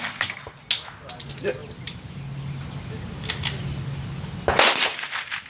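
Pistol fire at steel silhouette targets: a loud, sharp shot about four and a half seconds in. About half a second in, a short metallic ring from a steel target struck by the previous shot, with a few fainter cracks between.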